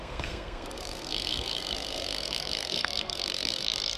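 Fly reel's click-and-pawl drag ratcheting in a fast, even buzz as line is wound onto the spool with a fish on, starting about a second in.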